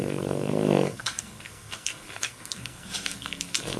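A dog snoring: one long, buzzy snore breath ends about a second in and the next begins near the end, with faint small clicks in between.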